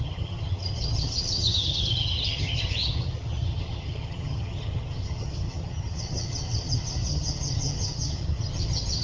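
Songbirds singing in a spring woodland: two songs that fall in pitch and end with a flourish, near the start and near the end, and a rapid even trill held at one pitch in between, over a low steady rumble.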